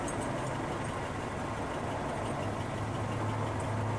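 Steady low engine hum, like a vehicle idling, growing a little stronger past the middle.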